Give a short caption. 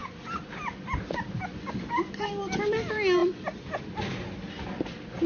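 Very young American Bully puppy, eyes just opened, whimpering and squealing in short high squeaks.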